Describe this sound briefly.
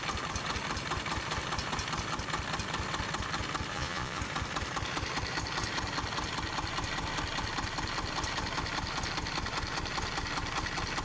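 A homemade tractor's engine idling steadily, with an even, rapid chugging beat that holds the same pace throughout.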